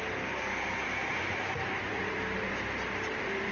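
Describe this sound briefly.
Small brush scrubbing the surface of a satellite receiver's BGA CPU chip, giving quick clusters of faint scratching strokes over a steady background hiss.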